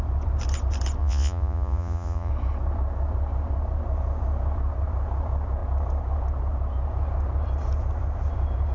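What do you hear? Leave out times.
PKP class S200 diesel locomotive, with a ČKD six-cylinder diesel engine, working hard as it starts a heavy container train away. The engine gives a deep, steady, throbbing beat that grows slightly louder as the locomotive comes closer.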